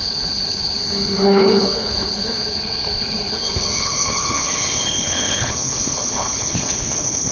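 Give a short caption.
Steady high-pitched chorus of insects, crickets or cicadas, in two shrill bands.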